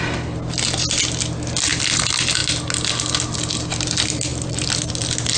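A wrapper being crinkled and torn open by hand, in irregular crackles that start about half a second in.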